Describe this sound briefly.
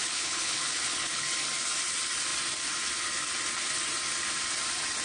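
Raw chicken pieces frying in hot oil in a frying pan: a steady, dense sizzle.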